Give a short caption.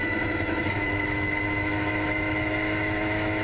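Racing car engine heard from inside the cockpit at full throttle, pulling up through the gears from third to sixth: the pitch climbs steadily and drops back briefly at each upshift.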